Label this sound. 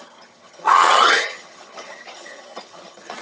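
breathing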